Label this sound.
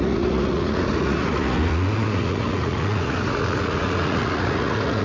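vehicle engine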